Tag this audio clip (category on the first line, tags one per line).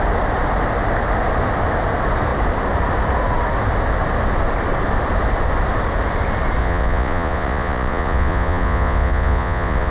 Soundscapes > Nature
alice-holt-forest
meadow
natural-soundscape
nature